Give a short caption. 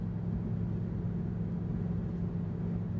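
Steady low drone of an airliner cabin: jet engine and air noise with an unchanging low hum.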